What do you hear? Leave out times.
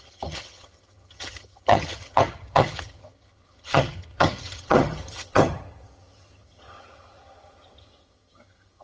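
Hammer driving nails into wooden roof boards.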